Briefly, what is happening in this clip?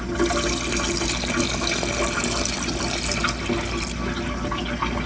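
Wire whisk stirring a thin maltodextrin and water mix in a stainless steel saucepan: liquid sloshing and splashing with the whisk wires scraping and clicking against the pan.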